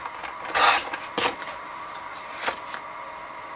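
Sliding-blade paper trimmer cutting a sheet of patterned paper: a short rasping stroke of the blade about a second in, the loudest sound, and a shorter one just after, then a few light clicks as the paper is handled.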